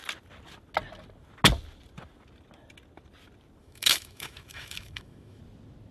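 A split piece of wood being snapped apart: several sharp cracks and crunches of splintering wood, the loudest about one and a half and three and a half seconds in.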